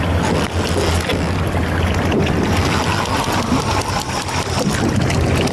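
A fishing boat's engine idles with a steady low hum. Water sloshes around the hull, with scattered light clicks and knocks.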